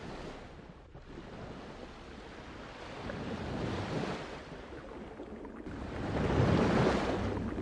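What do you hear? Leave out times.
Ocean surf.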